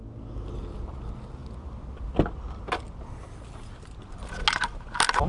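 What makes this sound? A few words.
car door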